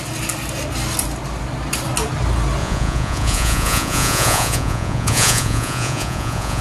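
Cut foam wing sections handled and turned in the hands, the foam rubbing and scraping against skin and against other foam pieces, louder in the middle, with a few small ticks.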